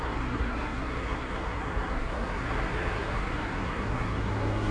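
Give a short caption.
City street traffic: steady road noise of passing cars.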